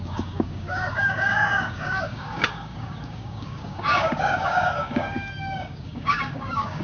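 Rooster crowing twice, each crow a little over a second long, followed by shorter clucking calls and a few light clicks.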